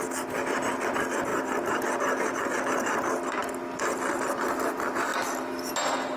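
Steel wire brush scrubbed back and forth over a flux-cored weld bead to clear off the slag, fast scraping strokes about five a second. The scrubbing breaks off briefly about three and a half seconds in, and there are two sharp knocks near the end.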